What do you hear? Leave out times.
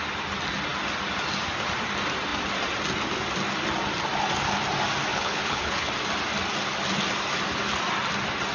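H0-scale model trains rolling past on the layout's track: a steady rattling hiss of small wheels running over the rails.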